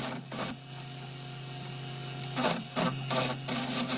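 Delta Midi Lathe running with a steady low hum. A gouge cuts the spinning glued-up wood blank in short scraping bursts, coming several times a second near the end.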